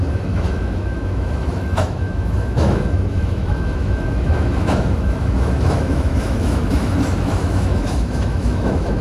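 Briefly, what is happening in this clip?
Loaded autorack freight cars rolling past at close range: a steady, loud low rumble of steel wheels on rail.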